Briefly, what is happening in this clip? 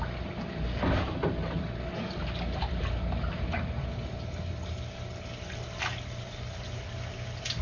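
Water splashing and sloshing as a dip net is swept through a bait tank, with several sharper splashes as the net is pulled along.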